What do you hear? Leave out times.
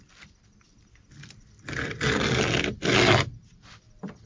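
Asphalt shingles being handled as a shingle bundle is opened: scattered scrapes, crinkles and knocks.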